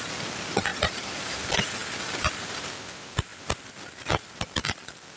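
A dozen or so sharp, irregular clicks and taps as the black plastic base of a stainless steel electric kettle is handled and fitted against the kettle body.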